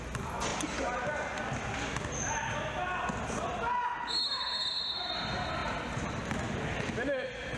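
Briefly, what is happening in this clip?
Basketball dribbled and bouncing on a hardwood gym court amid the chatter of players and spectators in a large hall.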